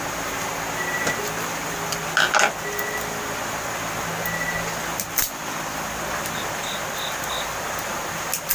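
Hand wire stripper snapping on the ends of electrical wire: three short groups of sharp clicks a few seconds apart, over a steady low hiss.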